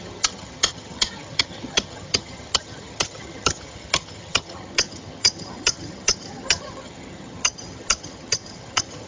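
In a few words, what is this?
knocking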